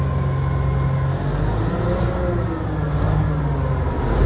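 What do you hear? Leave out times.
Heavy Caterpillar wheel loaders' diesel engines running while their steel arm attachments push against a marble column.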